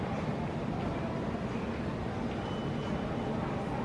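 Steady airport-terminal background noise: an even low rumble with no clear single source, and a faint, brief high tone a little under two and a half seconds in.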